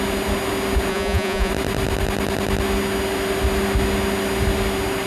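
Steady electrical hum from the powered-up microwave test bench equipment. About one and a half seconds in comes a quick run of about ten clicks lasting roughly a second.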